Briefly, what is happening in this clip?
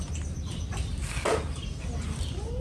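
Chickens clucking.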